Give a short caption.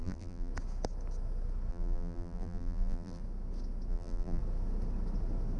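A semi-truck's diesel engine running, heard from inside the cab as a steady low rumble.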